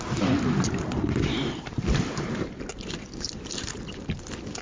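Hands working a crucian carp out of a tangled nylon gill net: irregular wet crackling and clicking of mesh and fish, with small splashes, and one sharper click about one and a half seconds in.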